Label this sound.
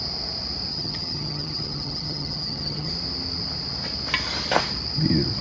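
insect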